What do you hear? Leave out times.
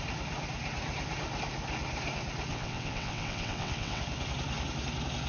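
Engine-driven wood crusher mill running steadily at working speed, a fast, even engine beat under the noise of the rotor grinding dry coconut palm material fed in by hand.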